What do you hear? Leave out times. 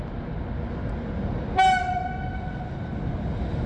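Freight train of open-top wagons passing.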